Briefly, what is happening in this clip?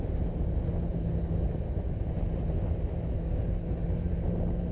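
A vehicle engine running at a steady cruise under a constant low rumble of road and wind noise. Its pitch drifts only a little up and down as the speed changes slightly.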